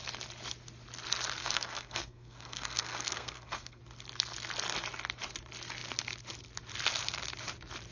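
Hands squeezing and kneading slime packed with orange beads: dense, irregular crackling and crunching that swells into louder bunches every second or two, over a faint steady low hum.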